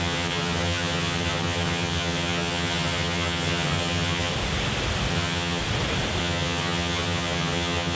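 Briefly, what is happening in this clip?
Large waterfall plunging into a pool below: a steady, unbroken rush of falling and churning water.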